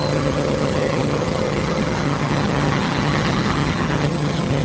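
A motor vehicle engine running steadily close by, a constant low hum, over street traffic noise.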